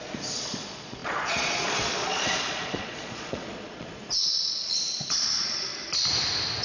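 Table tennis rally: the celluloid ball clicks sharply off bats and table, about one hit every half second to second from about four seconds in, each click ringing in the hall. Before that, a few faint light knocks and shuffling as the server gets ready.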